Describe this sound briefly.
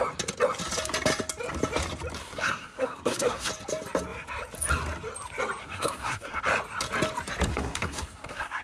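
A pit bull-type dog panting steadily with its mouth open.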